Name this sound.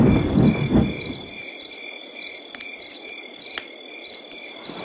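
toy train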